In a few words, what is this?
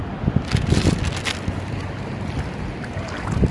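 wind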